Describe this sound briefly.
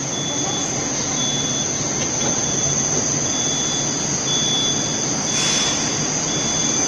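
81-760/761 "Oka" metro train standing at the platform, giving a steady hum with high whining tones and a faint, regular high beeping.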